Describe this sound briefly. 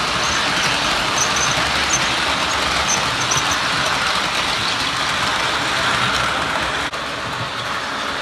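Model passenger train running on the layout's track: a steady whir of small wheels on the rails.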